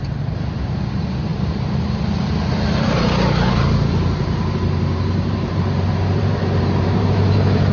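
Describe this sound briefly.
Motor vehicle engines going by.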